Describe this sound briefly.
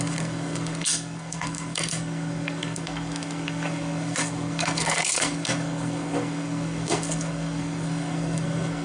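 Plastic ink-pad case being handled and opened on a craft mat: scattered sharp clicks and taps of plastic on plastic, in a few short clusters, over a steady low hum.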